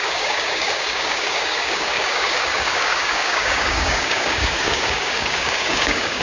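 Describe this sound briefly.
Creek water running steadily.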